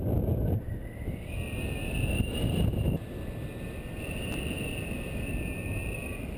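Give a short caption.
Wind rushing over the camera microphone of a paraglider in flight: a loud, steady rumble with a faint whistle rising and falling in the upper range.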